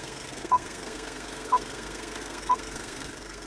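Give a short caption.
Old-film leader countdown effect.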